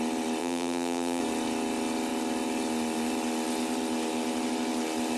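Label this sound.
crawler engine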